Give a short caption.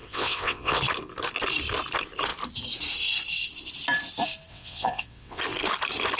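Close-miked chewing of crunchy food: dense runs of crisp crunches with short pauses between mouthfuls.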